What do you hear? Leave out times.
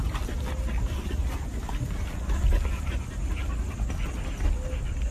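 A dog panting steadily, faint, over a steady low rumble.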